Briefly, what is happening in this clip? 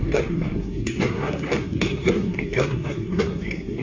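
Metal fork clinking and scraping on a china plate while twirling spaghetti, a string of short, sharp clicks at irregular intervals. A steady low hum runs underneath.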